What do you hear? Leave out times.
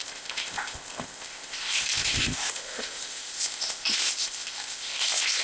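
Leafy walnut branches rustling in short, irregular bursts as hands pull at them to pick the green walnuts.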